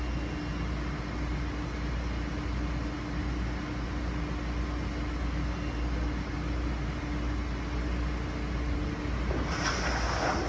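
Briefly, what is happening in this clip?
ANCA FX7 CNC tool grinder running with a steady machine hum and tone.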